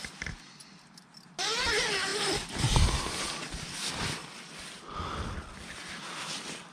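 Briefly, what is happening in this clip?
Nylon tent fabric rustling and a zipper as the tent door is opened, with handling noise on the camera.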